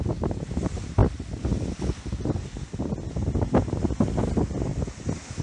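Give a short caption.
Surf breaking and washing against jetty rocks, with strong wind buffeting the microphone in irregular low rumbling gusts.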